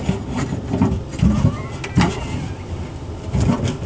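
Irregular metal knocks, clanks and scraping as an old kitchen sink strainer basket assembly is worked loose and pulled apart, with several sharp knocks spread through.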